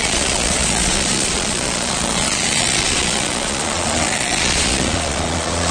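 Motorcade of SUVs and an ambulance driving past one after another, the rush of tyres and engines swelling as each vehicle goes by, three times, with a deeper engine hum building near the end.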